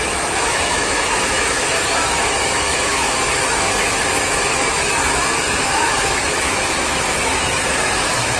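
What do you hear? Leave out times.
Electric beard trimmer running steadily as it is worked through a beard, under a constant airy hiss.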